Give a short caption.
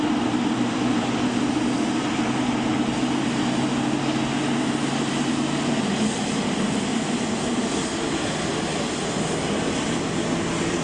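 Jet airliner engines running, a loud steady rushing noise with a low hum that shifts in pitch a few times.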